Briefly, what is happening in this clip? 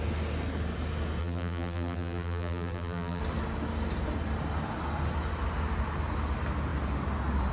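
Steady low engine rumble over a noisy outdoor background, with a few brief dips in level.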